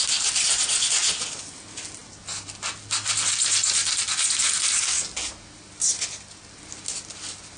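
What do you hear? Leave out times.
Blade shaving and rubbing a block of foam to round it off, in three stretches of hissy scraping.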